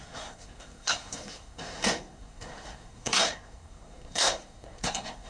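A ladder being handled and set up: a run of sharp knocks and clacks, about one a second, the loudest two about halfway through.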